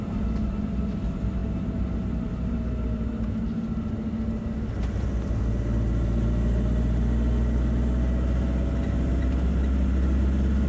INT. TOURIST BUS
The interior of a tourist bus driving down a highway. There a few bumps in the road.